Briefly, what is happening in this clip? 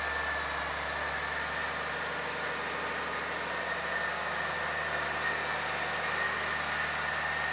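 A 2001 Honda Gold Wing GL1800's flat-six engine. A few clicks come from the ignition key being turned.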